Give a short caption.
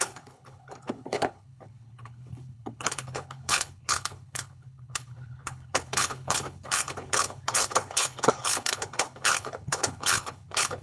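Ratchet wrench clicking in quick runs as the screws holding a plastic engine cover are turned in.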